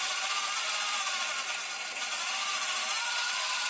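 Two small DC gear motors of a model car running steadily, with a whine that sags in pitch and level about halfway through and then climbs back as the speed knob is turned.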